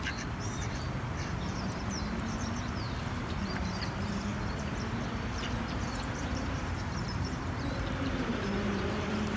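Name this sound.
duck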